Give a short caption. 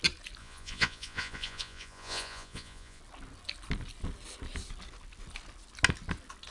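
Close-miked eating by hand: chewing and mouth clicks, with fingers mixing rice pulao on the plates, as a stream of short, irregular clicks and crackles.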